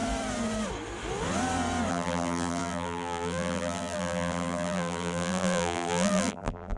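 FPV quadcopter's brushless motors whining, the pitch rising and falling with the throttle. The sound cuts off abruptly with a sharp knock a second before the end.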